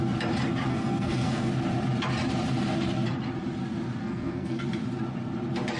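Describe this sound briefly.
Steaks searing over flaring flames on a Traeger pellet grill: a steady, rumbling sizzle, with about five sharp clicks of a metal spatula against the grill grates.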